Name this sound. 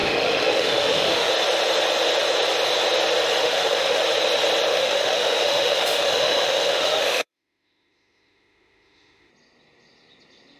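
tile saw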